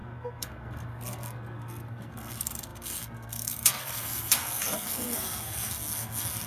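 Plastic wind-up toy chicken being handled and wound by hand: a dry rasping sound from about two and a half seconds in, with two sharp clicks about a second apart, over a steady low hum.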